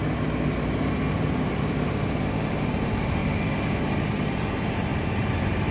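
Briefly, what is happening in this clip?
Valtra S352 tractor's six-cylinder diesel running steadily at high revs under heavy load, powering a Valentini Demonio 2000 forestry rotary tiller that churns through soil, stalks and roots.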